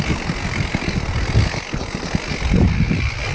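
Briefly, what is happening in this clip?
Mountain bike rolling down a rough dirt and grass trail: tyres running over the ground and the bike rattling over bumps, with the rear hub's freewheel ticking while coasting.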